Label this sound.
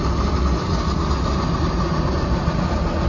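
steam locomotive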